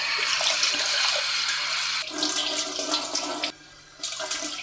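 Kitchen tap running into a glass bowl of bulgur as the grain is rinsed, the water swirling and sloshing in the bowl. The sound breaks off briefly about three and a half seconds in, then water trickles again more faintly.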